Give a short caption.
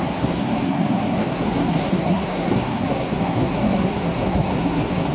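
Fast, muddy river water rushing and churning around a truck wading through it, a steady loud rush.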